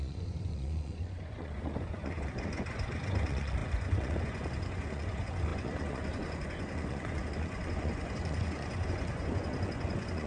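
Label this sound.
boat engine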